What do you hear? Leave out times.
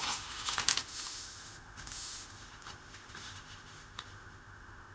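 A square sheet of origami paper being folded by hand: rustling and sliding with crisp creasing strokes, coming in irregular bursts with a few short sharp clicks.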